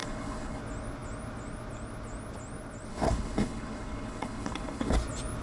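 Small laser-cut wooden kit parts being handled on a cutting mat: a few light clicks and taps, the loudest two about three and four and a half seconds in. Behind them is a faint high-pitched whine that rises and drops a little over twice a second.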